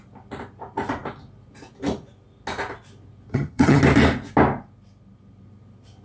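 Plastic clicks and clacks as a hand works the handle of a 3D-printed model windpump, in irregular strokes. A denser, louder rattle comes about three and a half to four and a half seconds in.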